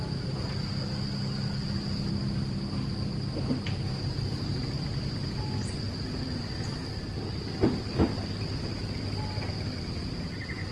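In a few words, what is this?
boat engine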